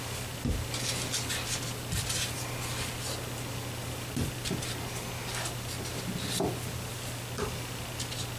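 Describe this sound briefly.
Hands preparing food on a floured countertop: several sharp knocks of utensils on the counter.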